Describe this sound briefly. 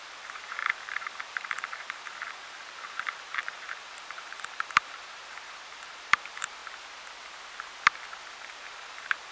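Rice weevil larvae active inside durum wheat grains, picked up by a high-sensitivity sensor: irregular clusters of tiny clicks over a steady hiss. The bouts of clicking alternate with quieter lulls, showing the rhythm of the larvae's activity.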